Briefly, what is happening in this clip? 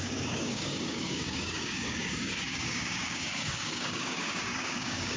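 Road traffic passing close by, buses, cars and motorcycles, with engine drone swelling and fading as each vehicle goes past.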